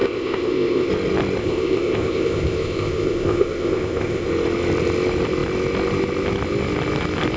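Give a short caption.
Motorcycle engine running at cruising speed, its pitch easing down and back up a few times as the throttle changes, with road and wind noise.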